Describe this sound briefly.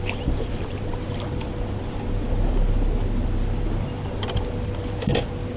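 A bass being fought and landed from an aluminum boat: a thump as the hook is set, light clicks and small splashes.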